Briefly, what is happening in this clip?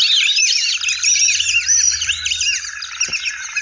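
Recorded calls of white-faced whistling ducks.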